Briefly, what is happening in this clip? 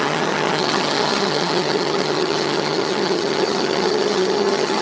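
Jet airliner engines running steadily, a rushing noise with whining tones.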